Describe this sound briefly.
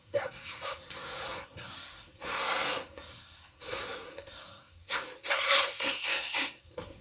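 A balloon being blown up by mouth.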